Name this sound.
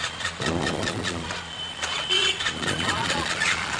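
scooter engine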